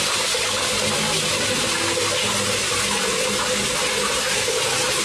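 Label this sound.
bathtub faucet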